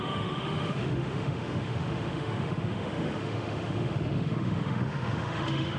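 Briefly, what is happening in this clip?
Rush-hour city street traffic: engines and road noise running steadily.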